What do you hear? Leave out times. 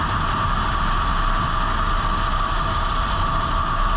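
A vehicle running at a steady speed: a constant engine-and-road drone whose pitch does not rise or fall.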